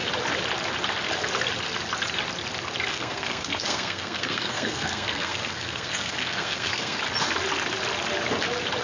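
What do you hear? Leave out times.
Oil sizzling and crackling steadily in a deep fryer, a continuous hiss dotted with small pops.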